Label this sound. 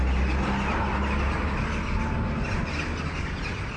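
kitten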